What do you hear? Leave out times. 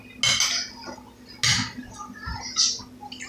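Cutlery clinking and tapping against plates and food containers at a meal: an irregular string of short clicks and knocks with quiet gaps between.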